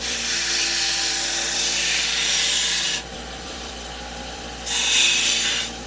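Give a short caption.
Power sanding tool grinding down the edges of a Kydex holster to round them off.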